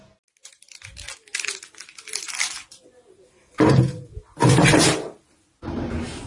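Cardboard rustling and scraping: faint scratchy ticks, then a sharp loud rustle about four seconds in and a longer one right after.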